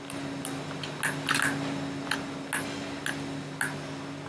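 About ten sharp, irregularly spaced clicks from working a computer's mouse and keys, over a faint steady low hum.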